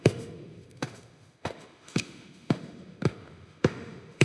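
Punches landing on padded focus mitts: about eight sharp smacks, a little over half a second apart, each with a short echo.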